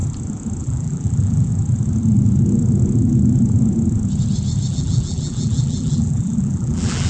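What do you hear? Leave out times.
Wind buffeting an action camera's microphone.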